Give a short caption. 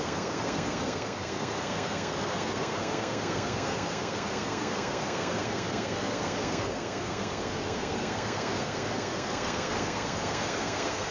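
Ocean surf breaking on a rocky shore: a loud, steady wash of waves with no pause.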